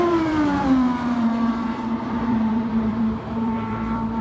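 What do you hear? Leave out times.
IndyCar's 2.2-litre twin-turbo Honda V6 at full throttle on a qualifying run, passing at speed.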